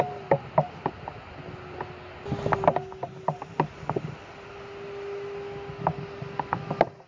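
Electric motor and propeller of a small foamboard RC airplane (FliteTest "A" power pack) buzzing in flight at a steady pitch that shifts a little now and then, with scattered sharp clicks throughout.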